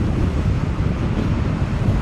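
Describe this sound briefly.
Strong wind buffeting the microphone in a steady deep rush, over a rough storm sea whose waves break and throw spray against a concrete harbour wall.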